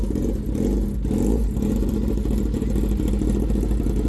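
Kawasaki Ninja ZX-10R's inline-four engine idling steadily.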